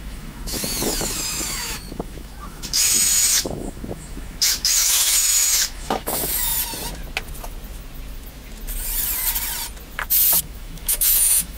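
Cordless drill-driver driving 1-inch screws into wooden trim in a series of short runs, the motor whining up as each one starts and stopping after a second or less.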